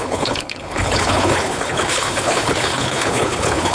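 Water lapping and trickling against a kayak hull, with many small irregular clicks and knocks.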